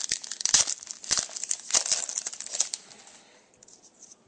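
Foil wrapper of an Upper Deck hockey card pack torn open and crinkled by hand: a dense run of crackles and sharp snaps for about three seconds, then quiet.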